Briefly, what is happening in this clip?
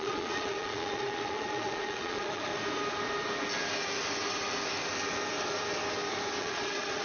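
REIGNMAC RMM633 heavy-duty four-side moulder running.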